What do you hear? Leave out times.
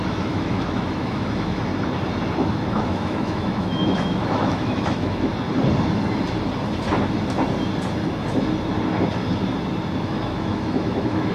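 NS VIRM double-deck electric train running along the line, heard from the driver's cab: a steady rumble of wheels on rail.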